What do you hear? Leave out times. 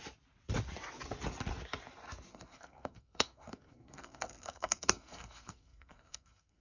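Alphabet stickers being peeled off their backing sheet and pressed down, with paper rustling and crinkling and scattered light ticks and taps.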